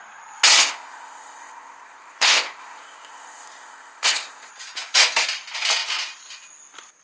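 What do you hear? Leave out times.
Several sharp bangs.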